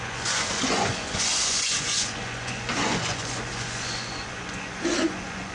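Calligraphy pen scratching across thick paper in a few short strokes, loudest about two seconds in, with the hand rubbing over the sheet, under a steady low hum.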